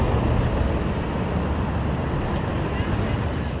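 Steady street traffic noise, mainly the low, even rumble of a heavy vehicle's engine.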